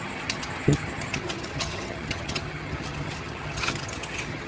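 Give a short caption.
Plastic stamp packets crinkling and clicking as they are handled and laid out on a table.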